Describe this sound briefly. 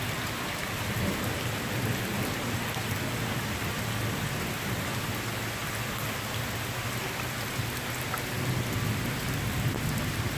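Steady rain falling on stone paving and foliage, an even hiss throughout.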